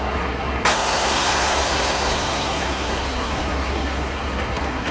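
A loud hiss starts suddenly about a second in and slowly fades, over a steady low hum.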